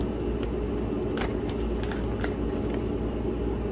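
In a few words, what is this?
packaging rustle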